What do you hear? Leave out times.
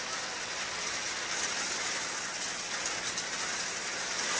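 Heavy rain falling, a steady hiss.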